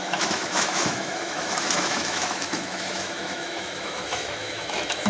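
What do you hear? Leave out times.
Racca dough mixer running, its motor and drive turning the hook through pasta dough in the steel bowl: a steady hum with a few short knocks.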